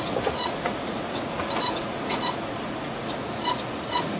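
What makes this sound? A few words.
computer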